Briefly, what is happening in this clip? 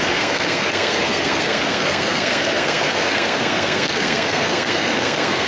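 Shallow rocky mountain stream running over stones, a steady rush of water.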